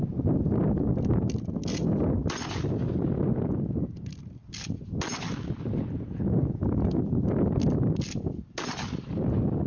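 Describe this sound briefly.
Shotgun fired again and again in quick strings, each shot ringing out after the blast.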